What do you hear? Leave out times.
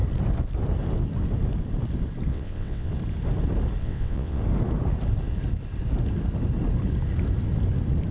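Wind buffeting an action camera's microphone: a loud, steady, low rumble with gusty swells.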